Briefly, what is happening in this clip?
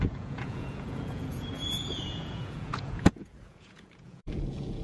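Keys jangling and a car door being opened.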